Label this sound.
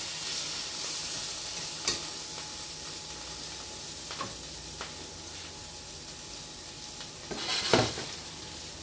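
frying food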